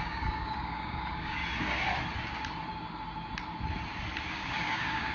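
Battery-powered toy Airbus A380 airliner running across a tiled floor: a steady whine over a loud rushing noise, with a couple of sharp clicks about halfway through.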